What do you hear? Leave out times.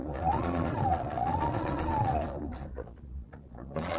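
Electric sewing machine stitching a seam through quilt-block fabric.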